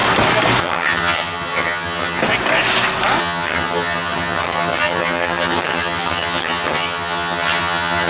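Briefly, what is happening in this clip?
Fire-scene ambience: a steady engine hum runs under indistinct voices, with scattered knocks and clatter throughout.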